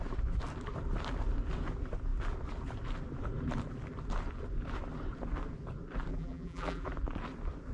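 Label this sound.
footsteps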